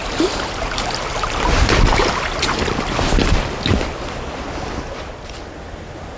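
Shallow creek water rushing over a stony bed, with footsteps on leaf litter and gravel along its edge; a few louder steps about one and a half, three and three and a half seconds in.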